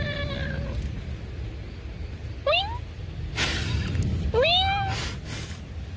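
A cat meowing three times: a level call at the start, a short upward-sliding meow about two and a half seconds in, and a longer meow that rises and then holds about four and a half seconds in. Short bursts of noise come between the later calls.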